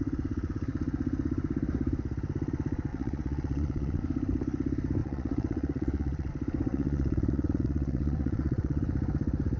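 Dirt bike engine running at low revs under light throttle while riding a rocky trail, a steady chugging of exhaust pulses with small rises and dips in throttle.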